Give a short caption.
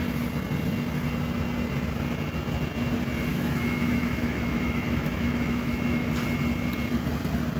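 Steady low mechanical hum.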